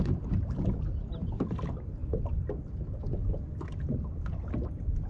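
Small waves lapping and slapping against the hull of a fishing boat, with scattered light knocks and a low wind rumble on the microphone.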